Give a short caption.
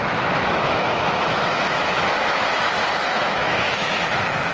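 Boeing F-15E Strike Eagle's twin Pratt & Whitney F100 turbofans running at high power for the takeoff roll, with the afterburners lighting.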